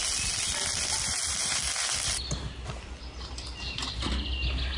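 Wood ear fungus, dock leaves and nettles sizzling in oil in a cast iron skillet over a wood fire, a steady hiss. It cuts off about two and a half seconds in, leaving quiet outdoor background with a few faint clicks.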